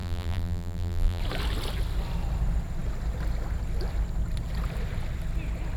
南寮漁港, North Dist., Hsinchu City - tide
In the fishing port, tide, Binaural recordings, Sony PCM D100+ Soundman OKM II
21 September 2017, 02:09